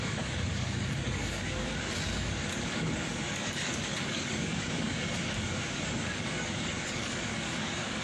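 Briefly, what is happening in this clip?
A moving city bus heard from inside the passenger cabin: the engine runs with a steady low rumble under road and tyre noise, with faint rattles.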